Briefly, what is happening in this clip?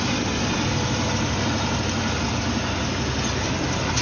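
A vehicle's engine running steadily at low trail speed with rough dirt-road and rattle noise, heard from inside the cab as a steady low hum.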